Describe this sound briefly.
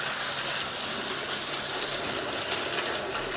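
Battery-powered Tomy toy trains running on blue plastic track.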